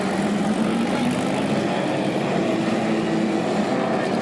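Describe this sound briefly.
Several historic touring race car engines rumble loudly at low speed as the cars roll past one after another.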